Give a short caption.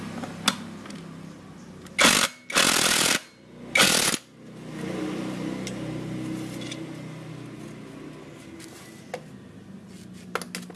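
JLD cordless impact wrench with a 39/41 mm socket hammering the centre nut off a scooter's CVT rear clutch assembly.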